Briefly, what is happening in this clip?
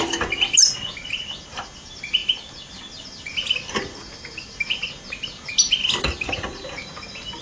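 Goldfinch × red siskin hybrid singing.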